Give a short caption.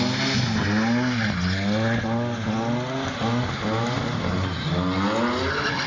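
BMW E34 5 Series drifting in circles.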